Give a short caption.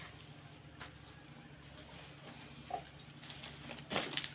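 Household things being handled on a floor: a few short knocks and rustles over a steady low hum.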